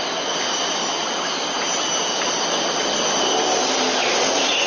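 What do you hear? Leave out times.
Outdoor ambience.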